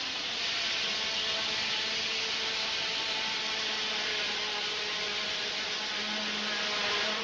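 Large circular saw blade of an old carriage sawmill ripping through a log: a loud, steady hiss with a faint whine. It breaks off shortly before the end, as the cut finishes.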